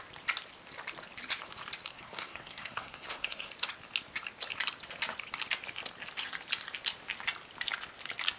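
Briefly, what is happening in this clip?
Three Rhodesian Ridgeback puppies, about three weeks old, lapping and chewing milk-soaked cereal rings from a plastic plate, their first food other than their mother's milk. It is a dense, irregular run of small wet smacks and clicks.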